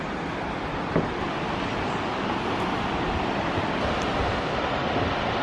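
Steady rushing of the Mynach Falls waterfall dropping down its ravine, with a single sharp knock about half a second in.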